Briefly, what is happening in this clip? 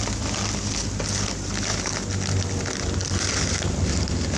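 Hands kneading and squeezing a soft carp-bait dough of bread, egg and milk powder, with irregular crinkling, crackling and sharp clicks; the mix is still too soft and more is being worked in.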